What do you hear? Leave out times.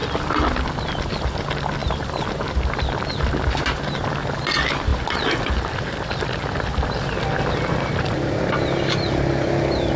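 A metal spatula scraping and clinking against a metal wok as pig feet are turned, with a steady sizzle of the pig feet frying in their reduced Coca-Cola sauce underneath.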